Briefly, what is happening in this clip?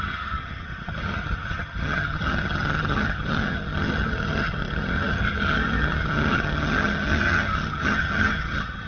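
Pit bike engine running and revving up and down as it is ridden over rough ground, with the bike rattling over bumps and wind buffeting the helmet-mounted microphone.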